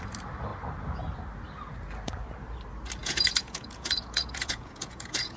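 Early-1900s clockwork trapeze toy running: its spring motor and wire frame give off irregular metallic clicks and rattles as the figures swing. The clicks are sparse at first and come thick and fast from about halfway.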